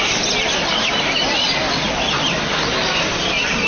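Birds chirping and calling, many short scattered chirps over a steady background hiss.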